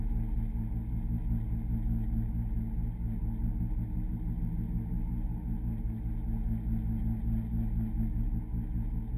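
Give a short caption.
Rigid inflatable boat's engine running steadily under way: a constant low drone, with water rushing along the hull.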